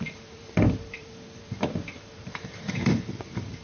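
Ridgeway Tempus Fugit grandfather clock ticking faintly, about one tick a second, with a heavier low knock about a second in.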